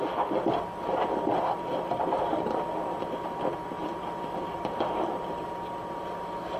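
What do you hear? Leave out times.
Poly deco mesh rustling and crinkling as it is handled and fluffed into ruffles.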